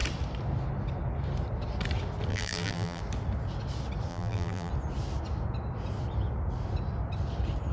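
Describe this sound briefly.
Two white-tailed bucks' antlers clicking and grinding as they spar with locked antlers.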